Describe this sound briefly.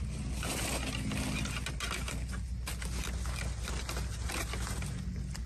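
Dry bamboo leaf litter and twigs crackling and rustling.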